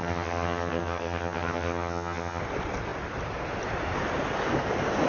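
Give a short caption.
Sea waves washing against the shore with wind buffeting the microphone.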